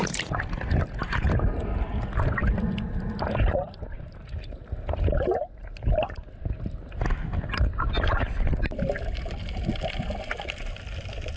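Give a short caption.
Underwater sound picked up through a camera housing: water gurgling and sloshing.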